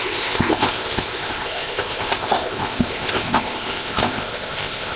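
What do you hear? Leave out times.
A shallow creek trickling and running steadily.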